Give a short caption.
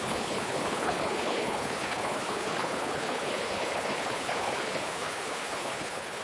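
Ocean surf.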